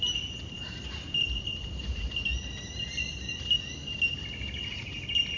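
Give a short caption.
Australian bush ambience: many small birds chirping and twittering over a steady, high-pitched insect drone, with a low rumble underneath.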